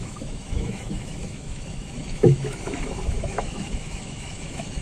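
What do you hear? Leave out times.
Water trickling and lapping against a small wooden canoe's hull, with a few soft knocks and clicks on the boat and tackle, while a spinning reel is wound in.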